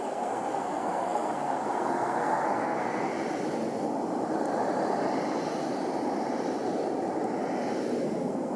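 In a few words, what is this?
ambient noise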